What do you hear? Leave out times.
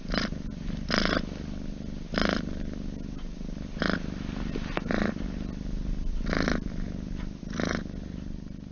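Domestic cat purring steadily.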